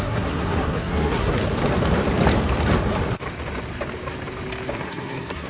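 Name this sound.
car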